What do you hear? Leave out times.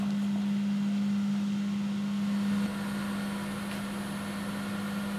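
Steady low hum of plant-room equipment.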